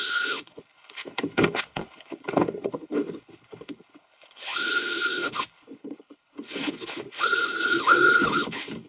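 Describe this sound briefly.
Cordless drill boring a bolt hole through 3/4-inch PVC pipe legs in three runs.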